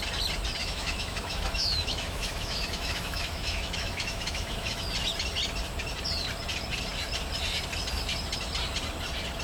羅東林業文化園區, Luodong Township - Birdsong
Birdsong, in the Park
Zoom H6 MS+ Rode NT4